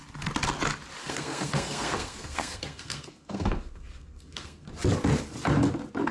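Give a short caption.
Cardboard box and plastic packaging being handled.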